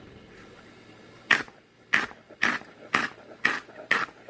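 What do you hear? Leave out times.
Chef's knife chopping celery stalks on a granite countertop.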